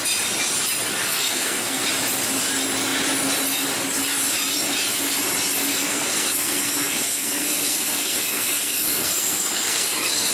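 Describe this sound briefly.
Container freight train rolling past: a steady rumble and clatter of flat wagons' wheels on the rails, with a thin high squeal of wheels against the rail.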